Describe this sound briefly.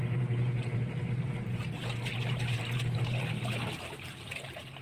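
Top-loading washing machine agitating a tub of water and clothes, with its belt drive re-tightened.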